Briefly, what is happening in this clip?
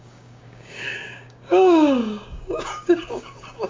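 A man laughing helplessly, short breathless bursts of laughter that fade into a near-silent stretch of wheezing.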